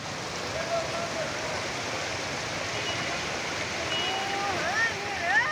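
Floodwater flowing fast along a street, a steady rushing noise. A person's voice rises over it near the end.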